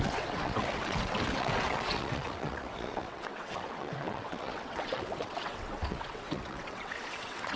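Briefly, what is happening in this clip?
Kayak paddling on a river: irregular splashes of paddle strokes in the water.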